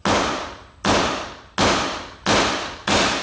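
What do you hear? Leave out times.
A mallet striking a 3.5-inch brick chisel set on an Aspect metal peel-and-stick backsplash tile over a cinder block, chiselling the tile in half along a marked line.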